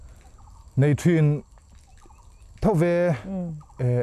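A man's voice: two drawn-out spoken sounds, the first about a second in and the second about three seconds in, at the same pitch as the talk around them.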